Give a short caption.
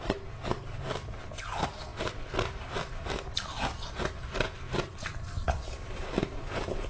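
Close-miked crunching of hard ice balls being bitten and chewed: a dense, continuous run of sharp cracks and crunches.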